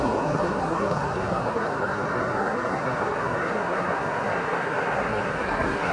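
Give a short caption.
Atlantic surf breaking and washing up a sandy beach.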